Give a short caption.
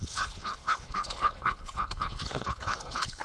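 A flock of Pekin ducks quacking.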